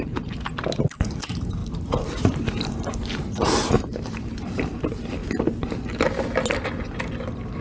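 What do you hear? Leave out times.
A person chewing a cheeseburger with mouth open close to the microphone: dense, wet smacking and clicking mouth sounds.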